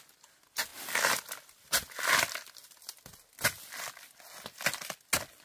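Fibrous plant stalks being torn and crunched by hand, in irregular tearing bursts with a few sharp snaps.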